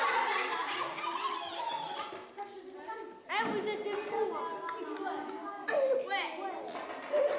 Saint-Maurice-lès-Charencey, France - Cantine de l'école
Ambiance à la cantine de l'école de Saint Maurice les Charencey, Zoom H6, micros Neumann
7 February 2014, 12:00